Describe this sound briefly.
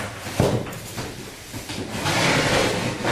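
Cardboard shipping box and packing being handled and pulled apart: irregular rustling and scraping with scattered knocks.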